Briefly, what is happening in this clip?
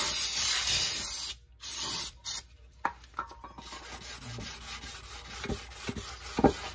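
A blade scraping old gasket material off the flange of a steel transmission oil pan, with sandpaper rubbing it smooth, in short broken strokes with several abrupt cuts.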